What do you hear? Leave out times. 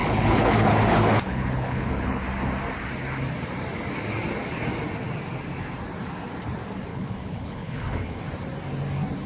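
Road traffic.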